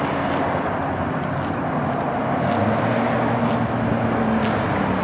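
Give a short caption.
Ford F-150 pickup driving slowly.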